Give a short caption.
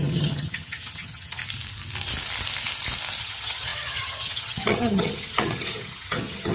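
Chopped onion sizzling in hot oil in a metal wok, with a utensil clicking and scraping against the pan as it is stirred.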